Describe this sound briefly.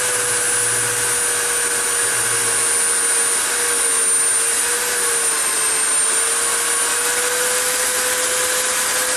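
Magnetic drill press running under load, its bit cutting into thick steel plate: a steady motor whine that wavers slightly as feed pressure changes.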